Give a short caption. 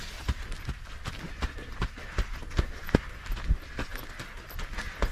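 Mountain bike moving along a soft sand track, rattling with irregular clicks and knocks.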